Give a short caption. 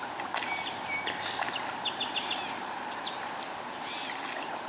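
Water ambience around hippos in a muddy river.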